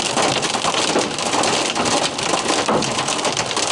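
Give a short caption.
Heavy rain and hail pelting down in a severe thunderstorm: a dense, steady clatter of countless small impacts.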